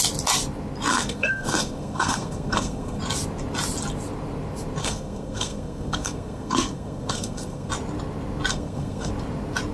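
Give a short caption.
Close-miked crunching of crispy fried dried fish being bitten and chewed.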